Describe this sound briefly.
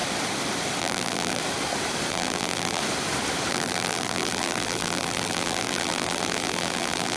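Small alpine mountain stream cascading over rocks: a steady, even rush and splash of water that does not change.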